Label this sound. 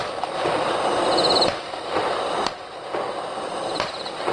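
fireworks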